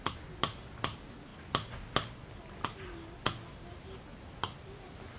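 Stylus tapping on an interactive whiteboard's screen as a word is written by hand: about eight sharp, faint clicks at irregular intervals.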